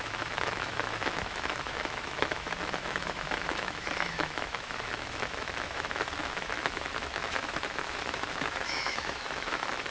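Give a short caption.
Steady rain, a dense, even patter of close raindrops.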